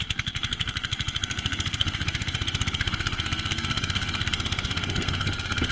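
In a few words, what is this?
boat motor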